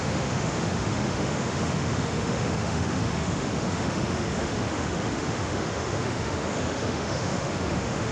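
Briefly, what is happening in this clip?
Steady rush of the Periyar river's white water over rocks, a constant even roar.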